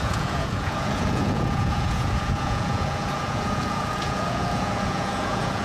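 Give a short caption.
People talking in the background over a steady low mechanical hum.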